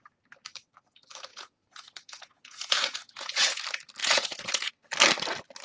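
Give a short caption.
Wrapper of a football trading-card pack being torn open and crinkled by hand.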